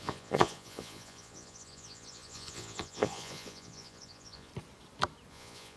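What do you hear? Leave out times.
About half a dozen faint knocks of a large kitchen knife meeting a wooden chopping board while slicing raw venison into steaks.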